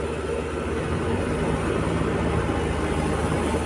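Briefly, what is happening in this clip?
JCB backhoe loader's diesel engine running steadily as the machine drives.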